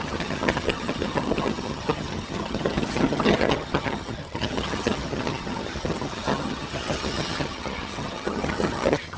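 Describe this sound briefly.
Mountain bike riding down a rough trail, rattling and clattering over bumps and rocks with a dense run of knocks.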